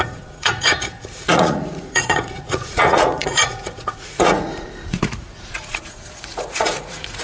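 Irregular metallic clicks and clanks of wrenches working the seized fittings of a semi-trailer's air receiver as they are unscrewed, some strikes ringing briefly.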